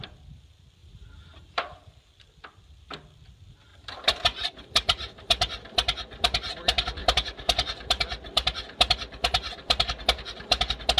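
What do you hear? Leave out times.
McCormick-Deering steel-wheeled tractor engine being started: a few clanks while it is turned over by hand.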